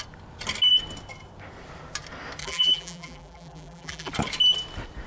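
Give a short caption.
Self-serve car wash coin box beeping.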